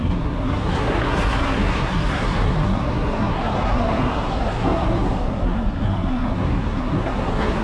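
Steady outdoor traffic rumble mixed with wind noise, swelling a little about half a second in.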